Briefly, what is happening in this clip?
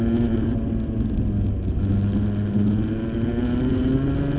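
Rotax Junior Max 125cc two-stroke kart engine at racing speed, heard from on board the kart.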